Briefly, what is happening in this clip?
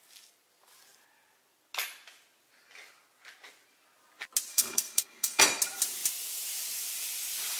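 Light taps and scrapes of food preparation.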